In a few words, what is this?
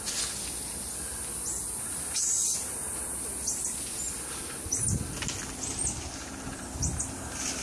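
wildlife ambience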